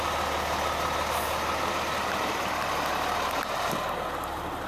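Fire engine running steadily: a constant low engine hum under an even rushing noise, with a faint steady tone and a few light clicks.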